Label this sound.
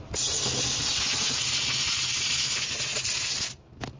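steam cleaner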